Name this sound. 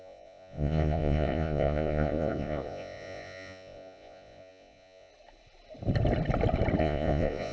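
diver bubbles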